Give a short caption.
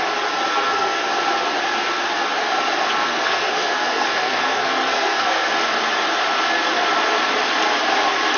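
Roomba robot vacuum running: a steady whirring hiss from its vacuum motor and brushes.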